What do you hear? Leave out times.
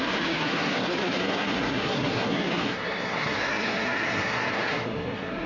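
Steady rushing wash of ocean surf with wind.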